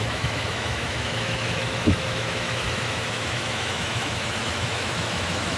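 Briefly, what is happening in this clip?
The Ford F-450 truck's engine idles steadily, with a couple of faint clicks.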